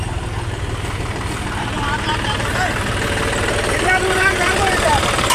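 Tractor diesel engine idling steadily, with people's voices over it from about one and a half seconds in.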